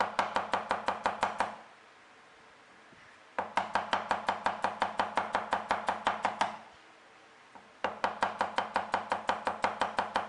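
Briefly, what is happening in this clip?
Chinese chef's knife (cleaver) chopping through garlic cloves onto a wooden chopping block, cutting them into thin slices.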